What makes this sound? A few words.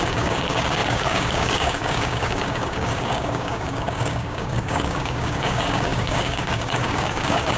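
rain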